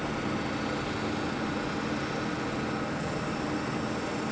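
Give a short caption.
Ford F450's 6.4L Power Stroke diesel engine running steadily, driving the hydraulics that move the aerial boom, with a steady hum and whine.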